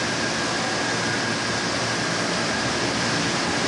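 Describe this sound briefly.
Nine-brush tunnel car wash machine running: a steady, dense rushing noise over a low motor hum, with a constant high-pitched whine.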